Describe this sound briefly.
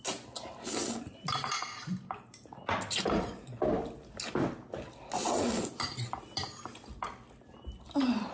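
A metal fork clicks and scrapes against glass food containers while instant ramen noodles are slurped up several times.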